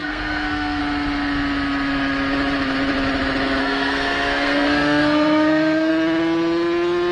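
A 350 racing motorcycle's engine running hard under the rider. The note drops suddenly under half a second in, sags slightly, then climbs steadily as the bike pulls out of a corner onto a straight.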